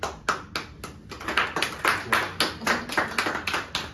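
A small group of people clapping, with the irregular claps growing denser about one and a half seconds in.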